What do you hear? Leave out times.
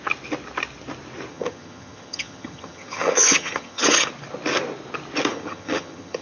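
Close-miked eating: a person bites and chews crunchy raw vegetables with chili paste, making many small wet crunches and clicks.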